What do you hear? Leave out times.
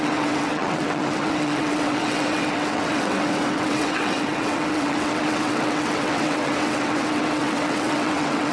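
Sawmill lumber-handling conveyor machinery running: a steady mechanical din with a constant hum, and a few light knocks now and then.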